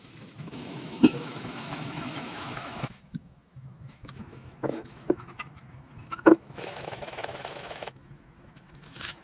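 Liquid poured from a glass pitcher into a small glass: two spells of steady hiss, with sharp clinks of glass or ice between them.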